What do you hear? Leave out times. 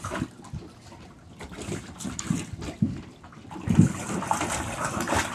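Water splashing and sloshing in a shallow plastic kiddie pool as a dog wades and paws at a ball, in several bouts of splashing with short quieter lulls between.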